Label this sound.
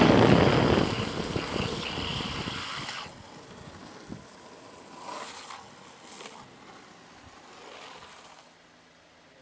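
wind noise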